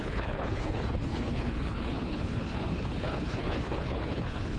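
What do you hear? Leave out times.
Wind buffeting the microphone while riding a Yamaha MT-03 motorcycle at speed, with the engine's drone faintly underneath, its pitch drifting slowly up and down.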